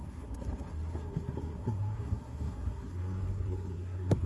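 Car wash vacuum hose running with a steady low drone while pulling only weak suction, barely picking anything up. A sharp knock comes about four seconds in.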